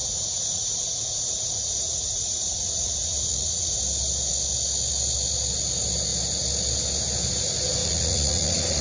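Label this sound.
insects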